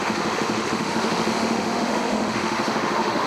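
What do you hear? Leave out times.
Motorcycle engine pulling away and accelerating.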